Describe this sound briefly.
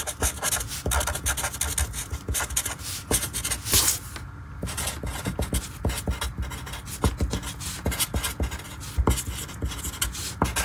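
Felt-tip marker scratching across lined notebook paper in quick short strokes as words are written.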